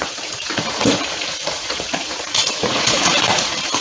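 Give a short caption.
Anchovies deep-frying in hot oil in a wok, with a steady sizzle.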